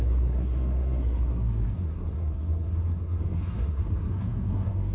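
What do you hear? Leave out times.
Scania N230UD OmniCity bus's five-cylinder diesel engine pulling away under load.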